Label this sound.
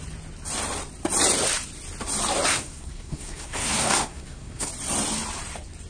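squeegee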